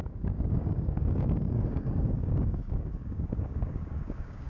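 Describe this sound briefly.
Wind buffeting the microphone, a loud low rumble that swells and eases in gusts.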